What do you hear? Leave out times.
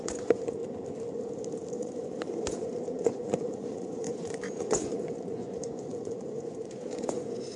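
Longboard wheels rolling over an asphalt path: a steady rumble with a hum-like core, broken by several sharp clacks.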